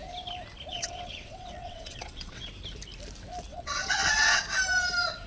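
A rooster crowing once, loud, starting about three and a half seconds in and lasting about a second and a half with a falling end. Under it runs a steady series of short calls about twice a second, with small bird chirps.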